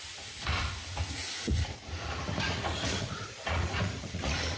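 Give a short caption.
Sewer inspection camera's push cable and reel being worked by hand: irregular clicks and knocks, sometimes in quick clusters, over a steady hiss.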